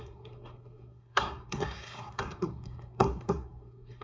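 Slotted spoon tapping and clinking against a canning funnel and jars as boiled pineapple chunks are dropped into the jars: a run of light irregular clicks, with a sharper knock about one and a half seconds in.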